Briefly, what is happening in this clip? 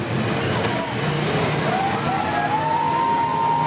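Demolition derby cars' engines running loudly together over crowd noise.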